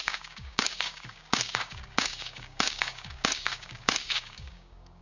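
A suppressed 5.56 AR-15 carbine with an 11.5-inch gas system and a HUXWRX Ventum 7.62 3D-printed titanium suppressor fires about seven semi-automatic shots at a steady pace, roughly one every two-thirds of a second. The reports are not super harsh.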